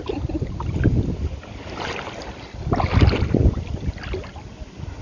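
Shallow seawater sloshing and splashing around legs wading through it, in uneven surges that are loudest a little past the middle, with wind buffeting the microphone.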